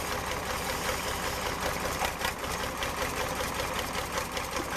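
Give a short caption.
Diesel engine of an off-road trial truck running at low speed as the truck crawls through deep mud and ruts, a steady rattling clatter.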